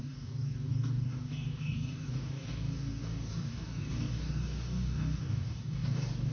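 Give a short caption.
A steady low engine rumble.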